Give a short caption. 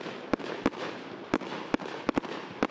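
Fireworks going off: a fading crackle.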